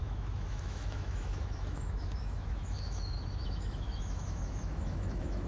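Steady low rumble of wind buffeting the microphone, with a small bird singing quick runs of high, repeated chirping notes, most densely around the middle.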